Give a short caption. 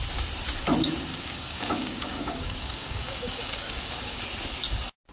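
Burgers and bacon sizzling on a barbecue grill, a steady soft hiss with a few faint clicks of tongs turning the meat.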